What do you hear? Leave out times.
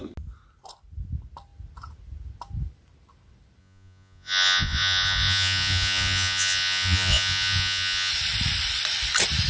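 Rustling and crunching of shrub branches and scuffs on rock as someone pushes through low scrub, with scattered knocks of the camera being handled.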